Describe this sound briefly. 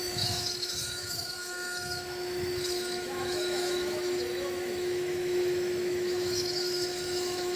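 Spindle of a Black Smith KS-1325 CNC stone carving router running steadily while cutting stone, with a constant whine and a high hiss that comes and goes.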